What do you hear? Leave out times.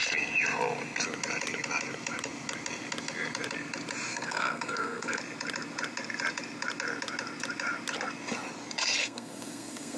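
A recording of quick, even tapping played back through a small voice recorder's speaker.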